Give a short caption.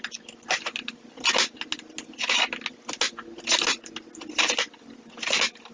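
Utility knife cutting a hole through a plastic bucket lid.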